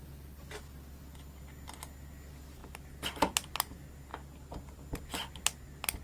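Small sharp metal clicks and taps as a mini electric screwdriver drives tiny screws into brass blocks over the camshaft of a miniature engine's aluminium crankcase, in a cluster from about three seconds in. A steady low hum underneath.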